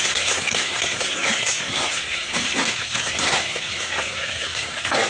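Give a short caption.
Water trickling steadily, with a few scattered sharp clicks and knocks over it.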